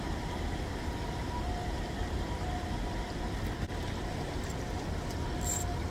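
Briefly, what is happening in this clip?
Steady low rumble of road traffic.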